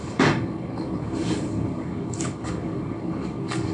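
A sharp knock about half a second in, then a few faint clicks of a fork picking at food in a container, over a low steady hum.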